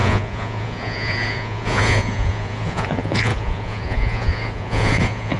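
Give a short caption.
Sheepdog puppy chewing and gnawing on its toys, with irregular small clicks and short breathy sniffs.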